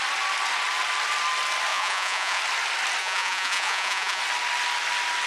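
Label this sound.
applause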